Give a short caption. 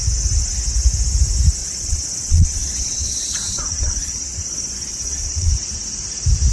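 A steady, high chorus of insects, crickets or cicadas, running without a break.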